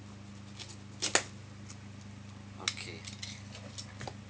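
A few sharp clicks and knocks from a box cutter and a taped cardboard box being worked open. The loudest comes about one and a half seconds in and another near three seconds, over a steady low hum.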